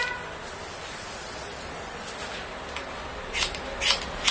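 Hairdressing scissors snipping through hair, three sharp snips close together near the end. A short pitched toot sounds right at the start.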